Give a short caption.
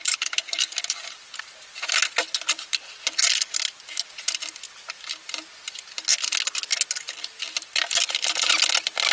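Irregular small clicks, creaks and crackles of plastic as screwdrivers pry the lens of a Nissan Leaf LED headlamp away from its housing, the latches and stringy sealant giving way.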